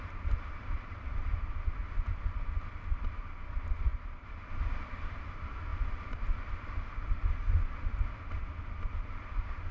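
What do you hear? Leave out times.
Wind buffeting the microphone of a handlebar-mounted camera on a hardtail mountain bike descending a gravel road at speed, with the steady hiss of the tyres rolling over gravel and scattered small clicks and rattles from stones and the bike.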